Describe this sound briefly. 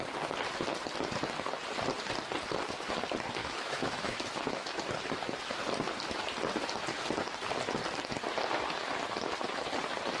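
Heavy rain falling steadily, with many separate drops striking a surface.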